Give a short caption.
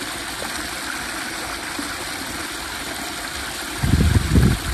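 Shallow river water flowing and babbling steadily over rocks.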